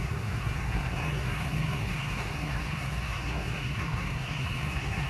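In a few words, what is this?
lawn mower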